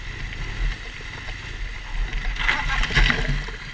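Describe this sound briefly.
BMW R1200GSA boxer-twin engine running low as the motorcycle wades through a rocky river.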